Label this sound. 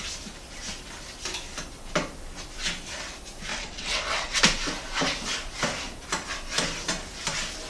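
cooking utensils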